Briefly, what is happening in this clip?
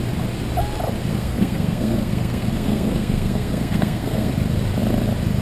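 Tabby mother cat purring with a steady, even low rumble as she lies with her newborn kittens while in labour.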